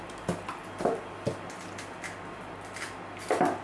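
Ketchup squeezed from a plastic squeeze bottle into a plastic bowl of sorrel liquid: several short squirts and clicks, the loudest near the end.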